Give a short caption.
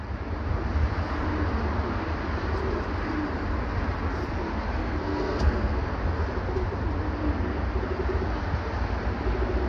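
Birmingham Roller pigeons cooing.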